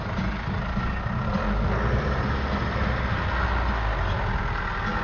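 Ford Ranger 4WD driving along a dirt track: steady engine and tyre noise, picked up outside the vehicle, heaviest in the low rumble.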